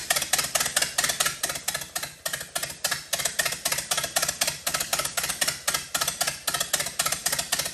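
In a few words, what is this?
tractor engine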